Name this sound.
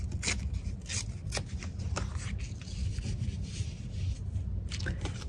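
paper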